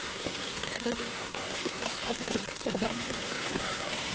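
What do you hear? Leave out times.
A person moving quickly on foot through dry leaf litter and undergrowth: footsteps and rustling, with irregular light knocks and clicks.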